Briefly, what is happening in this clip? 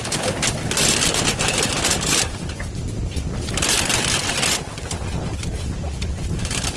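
Clear plastic bag crinkling and rustling in irregular bursts inside a wire shopping cart as the cart is pushed, over a low rolling rumble from the cart.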